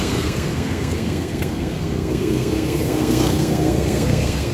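An engine running steadily, a low even rumble.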